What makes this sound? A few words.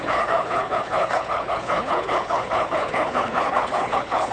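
model steam locomotive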